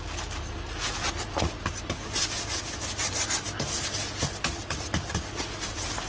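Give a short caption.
Paper napkin being rubbed and pressed onto cardboard with wet gel medium.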